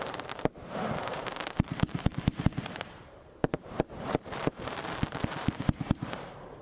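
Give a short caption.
A 50-shot firework cake firing in rapid succession.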